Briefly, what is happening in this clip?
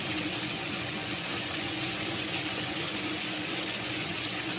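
Green beans and sliced potatoes sizzling in oil in a kadhai, a steady frying hiss.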